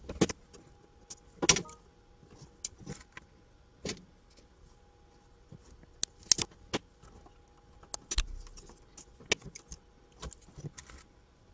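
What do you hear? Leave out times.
Irregular sharp clicks and taps of a plastic Molex-style connector housing and its crimped metal pins being handled and fitted on a wire bundle.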